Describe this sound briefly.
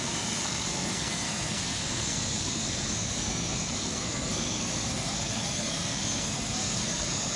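Small homemade turbojet running on a ground test, exhausting through a welded turboshaft turbine housing with a new exhaust bleed pipe.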